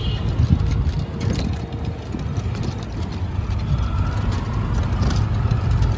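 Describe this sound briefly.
Busy street traffic of auto-rickshaws and other vehicles with engines running, a steady rumble, broken by three short horn beeps.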